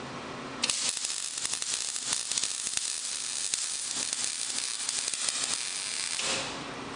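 Arc welding on a steel-tube frame: the arc strikes about half a second in and crackles and sizzles steadily for about five and a half seconds, then stops.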